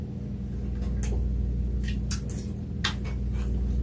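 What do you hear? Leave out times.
Spoons and chopsticks clicking against bowls as people eat: scattered light ticks.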